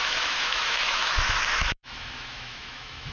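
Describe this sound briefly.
Sliced cabbage and carrots sizzling in a hot wok, a steady hiss.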